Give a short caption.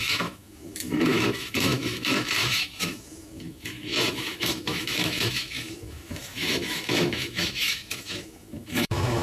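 Dry, crusty bread cubes being handled: irregular short crunches and scratchy rubbing sounds, faint, spread through the whole stretch.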